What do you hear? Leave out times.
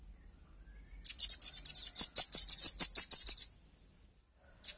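Velvet-fronted nuthatch calling.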